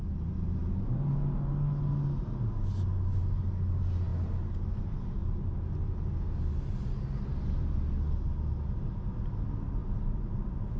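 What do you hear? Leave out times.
Steady low rumble of a 2022 DS 4 E-Tense 225 plug-in hybrid on the move, heard from inside the cabin.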